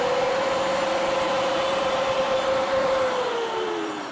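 DCA mini dustless table saw with a 4-inch blade, running at full speed with a steady whine over the noise of the blade cutting a small piece of wood, then winding down with a falling pitch from about three seconds in as the motor is switched off.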